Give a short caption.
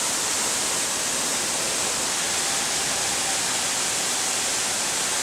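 Cappellotto CapStreet road-line cleaning truck at work.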